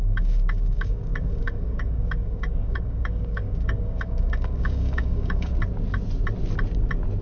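A car driving slowly: a steady low engine and road rumble, with a rapid, even ticking about four times a second over it.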